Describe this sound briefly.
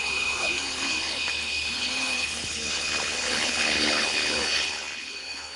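FW450 electric RC helicopter flying overhead: a steady high-pitched motor whine with rotor noise.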